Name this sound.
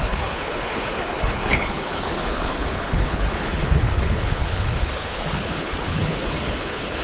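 wind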